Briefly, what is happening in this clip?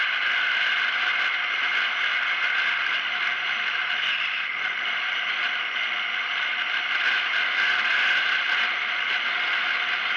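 Steady running noise of a car on the move, with tyre and road noise and a mechanical rattle, as heard through a windscreen-mounted dashcam's built-in microphone.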